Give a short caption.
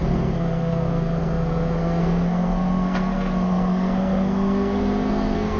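Alfa Romeo Giulia Ti's twin-cam four-cylinder engine accelerating hard, heard from inside the cabin.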